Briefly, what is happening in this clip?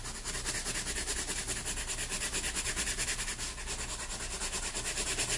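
Colored pencil shading lightly on paper.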